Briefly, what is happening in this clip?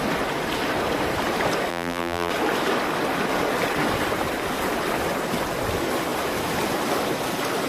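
Fast, muddy river rushing over rocky rapids: a steady, loud wash of churning whitewater.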